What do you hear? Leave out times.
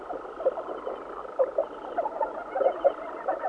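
A flock of common house martins chattering: many short, quick low calls, with a rapid high trilled chirp now and then.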